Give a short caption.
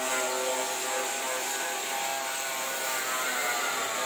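Handheld power sanders running on a car's bare steel body panels: a steady whine with a hiss.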